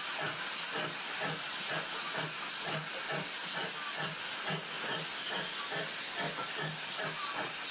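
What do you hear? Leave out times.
Ex-GWR 0-6-0 pannier tank No. 9681 pulling away with a train, heard from close behind.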